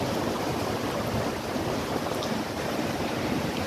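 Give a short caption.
Floodwater rushing steadily down a flooded street, a continuous noise of running water.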